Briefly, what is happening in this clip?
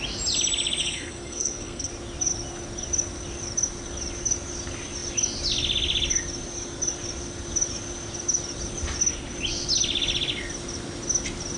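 Outdoor animal calls over a steady high insect trill.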